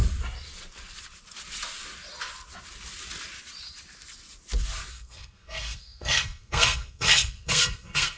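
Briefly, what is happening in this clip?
Hand scraping and wiping of softened paint on a bronze fitting. A paper towel rubs over the metal, with a couple of low thumps.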